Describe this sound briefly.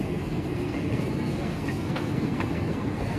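Leadville, Colorado & Southern passenger train rolling past on the rails, its cars rumbling and clattering.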